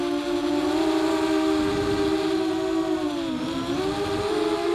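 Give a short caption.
FPV quadcopter's electric motors and propellers whining.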